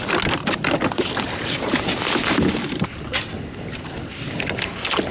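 Fishing tackle being handled on a bass boat's deck: scattered sharp clicks and knocks as an Alabama rig and rod are handled, the loudest about two and a half seconds in. Wind runs on the microphone throughout.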